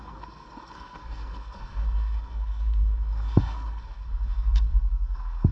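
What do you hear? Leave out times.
Water sloshing and splashing around a kayak as it is paddled.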